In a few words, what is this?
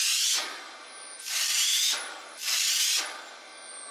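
spray gun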